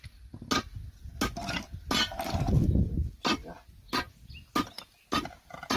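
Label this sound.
stone splitting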